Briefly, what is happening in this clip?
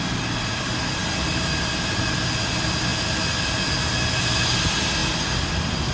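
Rack-mounted servers' cooling fans and power supplies running: a steady whir with several high whining tones.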